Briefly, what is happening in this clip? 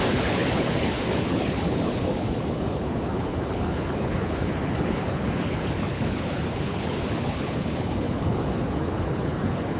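Ocean surf breaking and washing up a sandy shore.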